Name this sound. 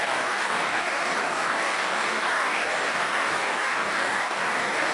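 audience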